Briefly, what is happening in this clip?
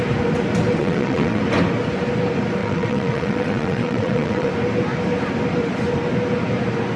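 Moscow metro train standing at an underground station: a steady electrical hum from the train over the station's echoing rumble.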